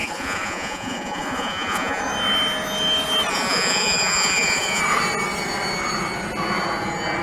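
Two radio-controlled model planes flying overhead, their motors and propellers making a steady high whine at several pitches that drops in pitch about halfway through.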